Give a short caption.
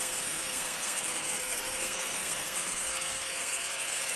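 Electric angle grinder with a flap sanding disc running at steady speed with a constant whine, its disc grinding down the melted-plastic weld bead on a clear plastic fridge door shelf to give it its final finish.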